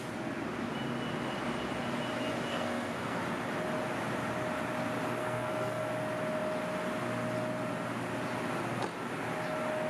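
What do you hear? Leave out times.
BTS Skytrain electric train at an elevated platform.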